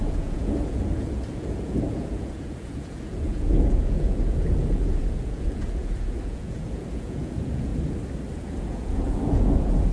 Rain & Thunder
Rain and thunder with some added rumbles to make the thunder more powerful.
storm, weather, thunderstorm